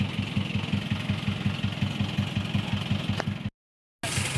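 Motor vehicle engine idling with a steady low pulsing. The sound cuts out completely for about half a second near the end, then the same idling carries on.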